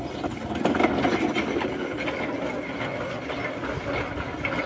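Small narrow-gauge wagon being hand-pushed along light track, its metal wheels rolling on the rails with a steady rattle and quick clicks.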